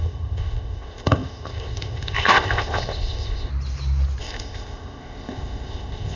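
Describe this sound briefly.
Split firewood knocking and clattering as pieces are stacked into a rusty metal fire stove.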